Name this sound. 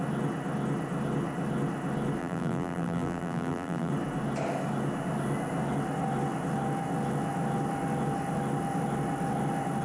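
paint mixer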